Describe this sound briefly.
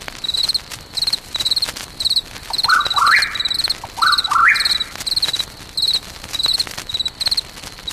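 Night-time chorus of insects and frogs.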